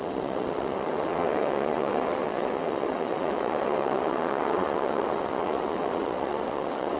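Steady outdoor background noise, a low even hiss with a faint thin high tone held above it.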